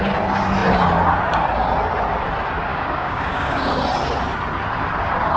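Street traffic: motor vehicles passing, with a steady tyre-and-engine rush and one engine tone falling in pitch about half a second in.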